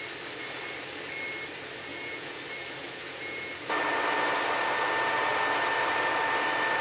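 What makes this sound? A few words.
reversing beeper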